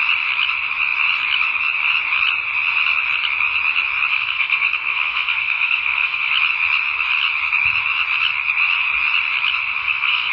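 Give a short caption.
Steady night chorus of frogs, many calls overlapping in a dense, unbroken wall of sound.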